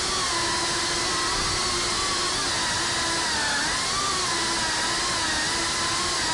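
FPV quadcopter's brushless motors and propellers whining loud and close, the pitch wavering slightly and dipping briefly about three seconds in.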